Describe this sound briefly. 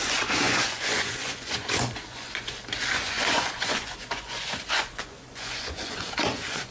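Paper and cardboard being handled: a strip of micro-corrugated paper rustling and scraping as it is wrapped and pressed around a round cardboard base, with a few sharp taps and clicks.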